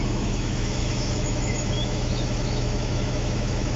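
Steady outdoor background noise with a constant low hum, and a few faint bird chirps between about one and a half and three seconds in.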